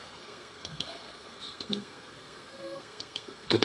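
A few faint, scattered clicks of a computer mouse over quiet room noise.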